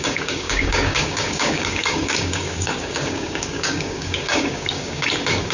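Hot oil crackling and popping around stuffed whole-wheat dough patties deep-frying at low-to-medium heat in an aluminium kadhai: many quick, irregular pops.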